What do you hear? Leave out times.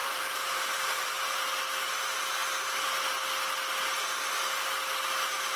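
Handheld hair dryer switching on and running steadily: a constant rush of air with an even mid-pitched motor hum beneath it, heating plastic action-figure joints to soften them.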